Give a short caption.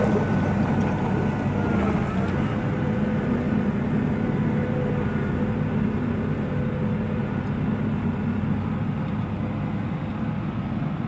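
A Kershaw Skytrim 75XT tracked tree trimmer running on its Caterpillar 4.4 L diesel as it drives on its tracks. The engine's steady drone fades as the machine moves off.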